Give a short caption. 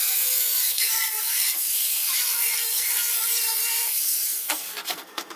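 Bosch angle grinder with a thin cut-off disc cutting through steel sheet, a shrill whine that wavers in pitch under load, in three long runs. Between and after the cuts there are short metallic knocks and clinks as the sheet is handled.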